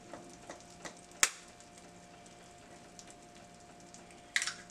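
Eggs cracked sharply against the rim of a square nonstick frying pan, two loud knocks about one and a half seconds in and near the end with a few lighter taps, over a steady faint sizzle of olive oil and butter heating in the pan.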